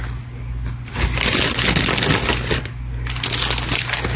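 Small plastic zip-top bead bag crinkling as it is handled, mostly in the middle of the stretch, with lighter rustles near the end, over a faint steady low hum.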